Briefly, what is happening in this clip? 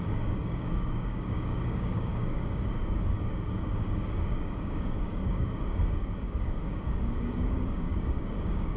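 Steady road and engine noise inside a moving car's cabin: a low rumble of tyres and engine.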